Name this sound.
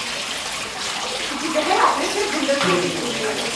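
woman speaking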